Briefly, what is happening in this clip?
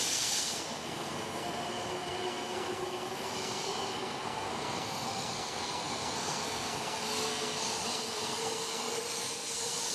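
A 700 series Shinkansen pulls out of the station and runs past along the platform, picking up speed. Its motor whine glides slowly in pitch over a steady rolling rush, with two spells of louder hiss.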